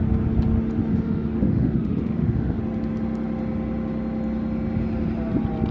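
Boat-yard travel lift's engine running steadily nearby, a constant low hum.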